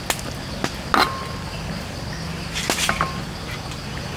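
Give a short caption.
Metal ladle knocking against a steel wok while stirring soup: about five sharp clinks.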